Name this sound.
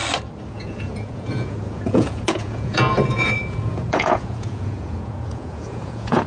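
brake parts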